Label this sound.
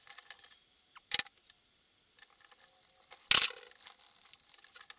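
metal handling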